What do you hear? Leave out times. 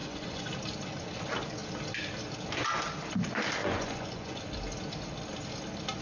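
Dumplings steam-frying in water in a covered nonstick frying pan.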